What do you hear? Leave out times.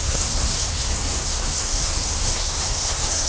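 Steady high hiss of insects in the tropical undergrowth, over a low rumble of wind on the microphone, with a few faint clicks of footsteps on rock.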